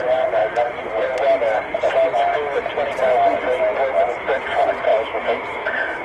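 Muffled, narrow-sounding voice chatter over an air-band radio scanner, with a steady high whine underneath from the Lockheed U-2S's jet engine running on the runway.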